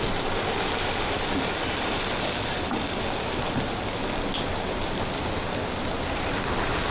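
Batter- and semolina-coated breadfruit slices deep-frying in coconut oil: a steady sizzle, which grows louder just before the end.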